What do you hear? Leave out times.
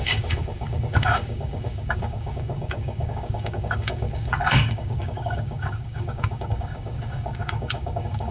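Wood burning in a boiler firebox, crackling with scattered pops and a few sharp snaps over a steady low rumble.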